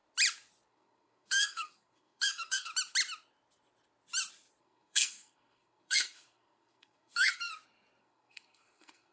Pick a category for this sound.
Sound effects > Objects / House appliances